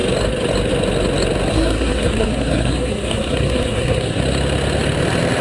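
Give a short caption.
Scania 143 race truck's diesel engine running at a lumpy, pulsing idle.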